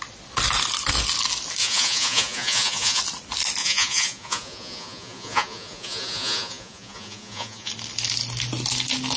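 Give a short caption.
Silicone mould being peeled off a cured resin casting: irregular tearing, crackling and rubbing sounds in bursts as the rubber comes away from the resin.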